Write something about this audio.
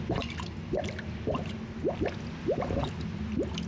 Sound effects > Objects / House appliances
water and sewage bubbling
bubbling, sewage, water